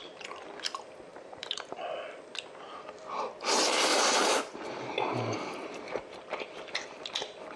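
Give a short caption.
A person eating Chapagetti black-bean instant noodles close to the microphone: wet chewing and lip smacks as a constant run of short clicks.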